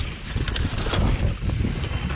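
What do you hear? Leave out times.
Mountain bike rolling fast down bumpy slickrock: wind buffets the camera microphone, and tyres on rock and the bike's chain and frame clatter in frequent knocks.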